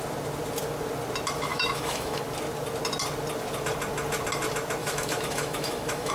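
A few light clinks and taps of a plate and food against a nonstick wok as fish cake strips and sliced green onions are tipped in, over a steady low hum.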